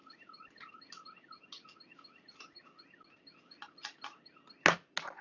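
Quick, regular chirping, like a small bird, repeating several times a second. Near the end it gives way to a few sharp clicks and knocks of the phone being handled; the loudest comes about four and a half seconds in.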